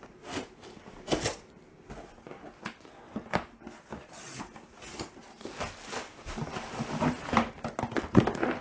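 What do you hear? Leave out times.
A cardboard shipping box being opened and unpacked by hand: packing tape tearing and cardboard crinkling and rustling, with scattered knocks and clicks as the boxes are handled.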